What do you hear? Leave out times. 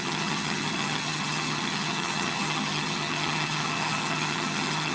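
New Holland CX8080 combine harvester running steadily while cutting winter oats: a continuous engine drone with steady high whining tones over it.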